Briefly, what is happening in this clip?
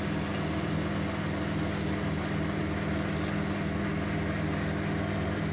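IFB 20BC4 convection microwave oven running in combined microwave and convection mode with a cake baking inside: a steady, even hum.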